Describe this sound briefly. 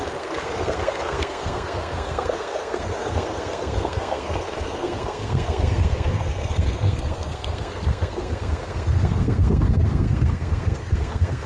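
Shallow snowmelt mountain stream rushing and gurgling over stones in a steady hiss.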